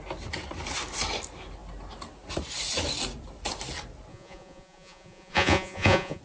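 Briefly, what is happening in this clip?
Glossy magazine pages rustling and flapping as they are turned by hand.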